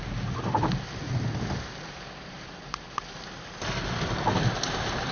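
Steady rush of heavy rain and floodwater. It swells a little twice, and a few sharp ticks come partway through, like hard drops striking glass.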